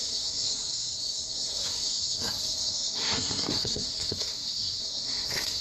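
Footsteps crunching on the forest floor, a few scattered steps with a cluster of sharp snaps and crackles a little past the middle, over a steady high insect chorus.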